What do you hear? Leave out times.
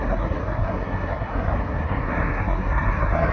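Steady low rumble of traffic noise.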